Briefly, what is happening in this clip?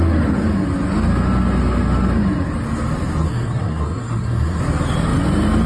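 Zoomlion truck crane's diesel engine running at raised revs while the hoist lines are worked.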